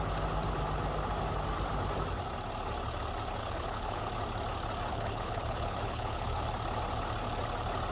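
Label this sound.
diesel engine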